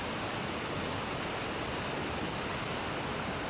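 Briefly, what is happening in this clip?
Whitewater river rapids rushing over boulders.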